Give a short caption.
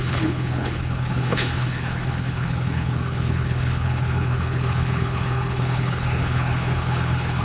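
Interior of a Z 20900 electric multiple-unit train.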